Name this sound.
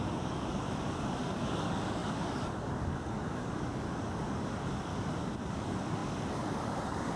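ocean waves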